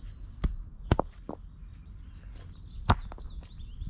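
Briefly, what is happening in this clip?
Rocks dropped onto loose soil in a dug fire pit, landing with a handful of sharp thuds.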